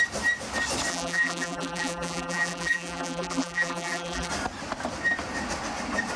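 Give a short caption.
Narrow-gauge steam train, the Jung 0-6-2 well-tank locomotive Graf Schwerin-Löwitz hauling its carriages: steam hissing.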